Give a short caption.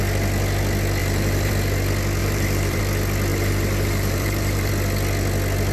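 1952 Ford 8N tractor's four-cylinder flathead engine running steadily at an even speed.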